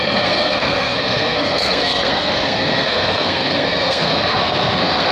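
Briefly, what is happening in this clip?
Cars of a Canadian Pacific freight train (tank cars, covered hoppers, boxcars) rolling steadily past: a continuous rumble of steel wheels on rail with irregular clicks over the rail joints and a steady high-pitched tone on top.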